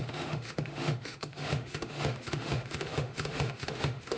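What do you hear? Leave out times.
Small food chopper chopping garlic, red chillies and ginger in lemon juice.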